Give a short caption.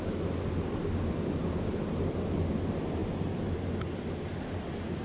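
Steady rushing noise of a river's flowing water, even and unbroken.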